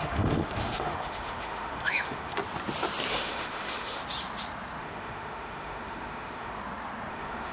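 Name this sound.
goat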